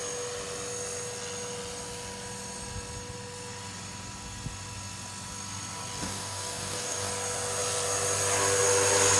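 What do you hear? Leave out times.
Blade 330S electric RC helicopter, fitted with an X-Nova XTS brushless motor, flying.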